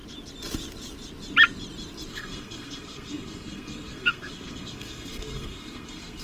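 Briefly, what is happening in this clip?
American robin nestlings begging for food: a fast, steady run of high, thin peeps while the parent feeds them.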